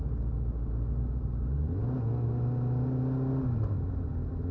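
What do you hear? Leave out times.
Motorcycle engine riding in a procession, rising in pitch as it accelerates and falling back several times.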